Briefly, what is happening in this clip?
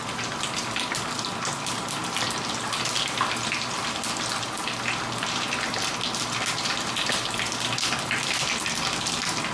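Gond (edible gum) frying in hot ghee in a nonstick pan: a steady sizzle and bubbling.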